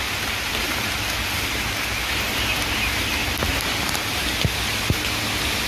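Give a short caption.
Steady rain falling on forest leaves.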